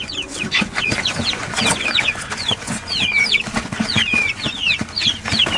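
A group of Jersey Giant chicks peeping: a constant run of short, high, downward-sliding peeps, several a second and overlapping one another.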